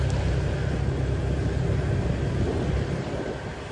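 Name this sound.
vehicle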